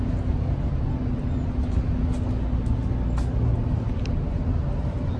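Downtown street traffic noise: a steady low rumble with a constant engine-like hum, and a few faint ticks about two and three seconds in.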